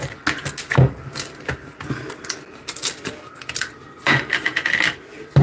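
Wooden spoon knocking and scraping against a stainless steel mixing bowl while folding a thick ricotta and egg mixture: irregular clicks and scrapes, with a longer scrape a little past halfway and a louder knock near the end.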